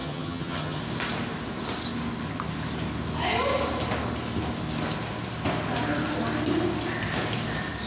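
Hoofbeats of several ponies walking on the sand footing of a covered riding arena.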